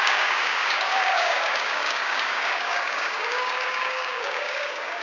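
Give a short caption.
Audience applauding, the applause slowly dying away, with a few faint voices among it.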